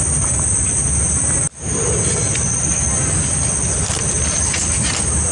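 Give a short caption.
Insects buzzing in a steady, high-pitched drone over a low outdoor rumble.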